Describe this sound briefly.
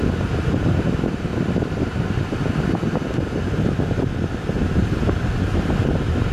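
Road noise inside a moving car's cabin: a steady low rumble of tyres on a patched country road, with a fainter steady hiss over it.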